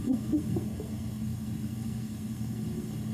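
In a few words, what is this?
laughter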